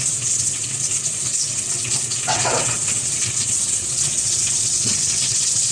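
Freshly added sliced onions, with green chillies, garlic and ginger, frying in a little oil in a pan: a steady sizzling hiss as they are stirred.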